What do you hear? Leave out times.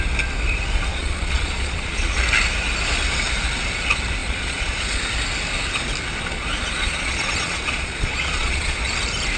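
Wind rumbling on the microphone over the faint high whir of 1/10 scale brushless electric off-road buggies racing around the track.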